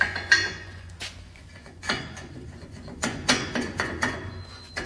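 Steel band peg and locking pin being fitted into a hole in a power rack's steel base: a scattered series of short metal clicks and knocks, some with a brief ring.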